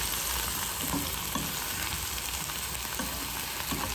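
Sliced maxixe sizzling in hot olive oil in a pot while a wooden spoon stirs and turns it, a steady frying hiss with a few light knocks of the spoon.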